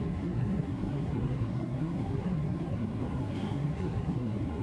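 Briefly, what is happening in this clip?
Steady drone of engine and airflow noise inside a Boeing 777-300ER's passenger cabin in flight, strongest in the low range with faint steady hums above it.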